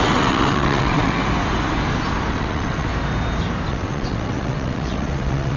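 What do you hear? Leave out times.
Downtown street traffic: motor vehicles passing with engines running over a steady road rumble.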